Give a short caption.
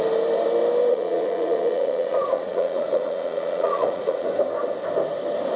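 LESU 1/14 374F RC hydraulic excavator's smoke unit with its blower fan running, giving a steady whirring drone.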